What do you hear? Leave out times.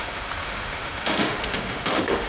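Steady hiss of heavy rain, with a faint high chirping in the background.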